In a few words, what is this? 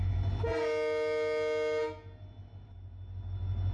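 locomotive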